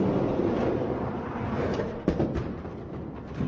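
Die-cast toy monster trucks rolling down an orange plastic Hot Wheels track, a steady rumble of wheels on plastic, with a few sharp knocks about two seconds in.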